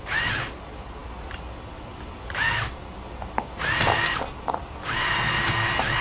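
LEGO Mindstorms EV3 servo motor whining in four short runs, the last and longest about a second and a half, as the robot's arm moves to drop a food pellet.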